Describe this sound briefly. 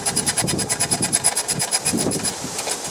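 Ratchet wrench clicking in two quick runs of even clicks, with a short pause between them, as bolts on the mower engine's recoil starter housing are turned out.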